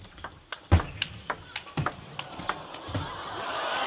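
Table tennis rally: the celluloid ball clicking off the rackets and table in quick, irregular succession, the sharpest hit about a second in. Near the end the crowd noise swells as the point finishes.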